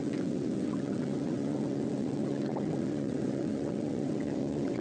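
Steady low hum of a boat's motor idling, with a few faint ticks over it.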